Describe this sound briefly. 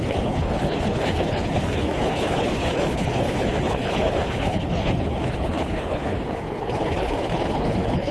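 A 9 hp racing kart's engine running hard at racing speed, a loud continuous drone heard from the onboard camera.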